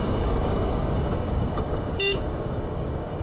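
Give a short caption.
A KTM Duke 125 motorcycle on the move, its riding noise a steady rush.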